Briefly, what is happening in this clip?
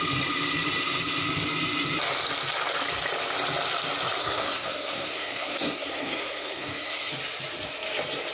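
Pork chops deep-frying in oil in a covered pot: a steady sizzle, muffled by the lid.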